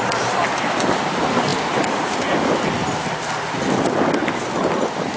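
Footsteps on pavement with irregular clicks and knocks, with indistinct voices in the background.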